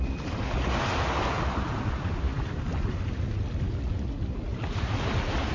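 Small waves washing against ice-coated rocks, swelling twice, about half a second in and again near the end, over a steady low rumble of wind on the microphone.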